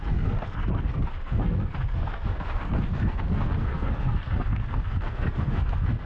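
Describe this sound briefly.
Wind rumbling on the microphone of a camera carried by a runner, mixed with the footsteps of several people running on a dirt path.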